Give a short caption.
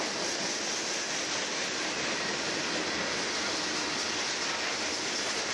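Loaded hopper cars of a Union Pacific aggregate train rolling past at steady speed, wheels clacking over the rail joints in a loud, unbroken rumble and hiss.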